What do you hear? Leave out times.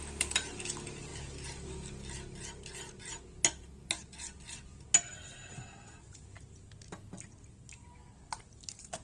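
A metal spoon stirs slime mixture and Rinso liquid detergent activator in a bowl.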